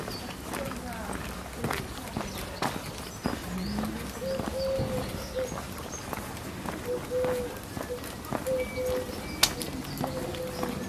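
Footsteps on brick and cobblestone paving, a string of irregular sharp clicks, with voices in the background.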